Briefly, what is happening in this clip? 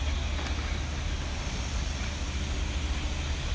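Outdoor walking ambience: a steady low rumble throughout, with faint voices of people nearby.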